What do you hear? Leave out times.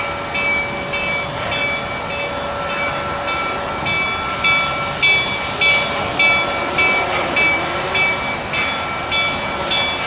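Reading T-1 4-8-4 steam locomotive No. 2102, heard from a distance, with its bell ringing steadily in even strokes.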